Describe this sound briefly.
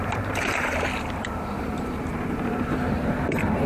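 Steady wind and water noise around a small fishing boat, with scattered handling knocks and clicks.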